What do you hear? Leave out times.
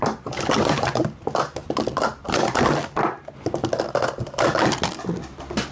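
Plastic sport-stacking cups clattering rapidly as they are stacked up and down in fast sequences.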